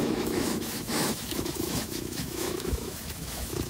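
Domestic cat purring close to the microphone, with a louder sound fading out in the first half-second.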